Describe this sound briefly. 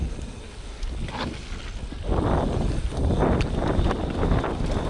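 Mountain bike ridden down a dirt forest trail.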